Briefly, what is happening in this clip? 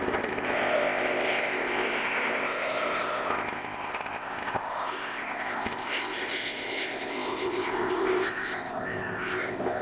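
Ducati MotoGP racing motorcycle's V4 engine revving at high rpm on track.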